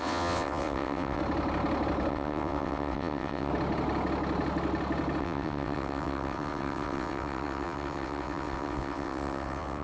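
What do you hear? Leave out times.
Caterpillar 3126 inline-six diesel idling steadily.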